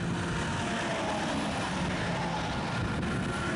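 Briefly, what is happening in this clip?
Semi trucks passing close by at highway speed, the steady rush of their tyres and engines over the background traffic. Faint tones slide down in pitch as each truck goes by.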